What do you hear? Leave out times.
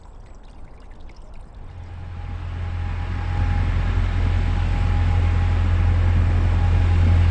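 Narrow-gauge diesel locomotive running. Its steady low drone.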